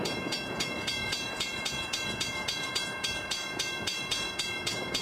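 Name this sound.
crossing bell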